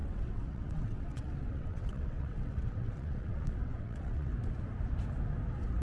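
Steady low rumble of city traffic, with a few faint scattered ticks over it.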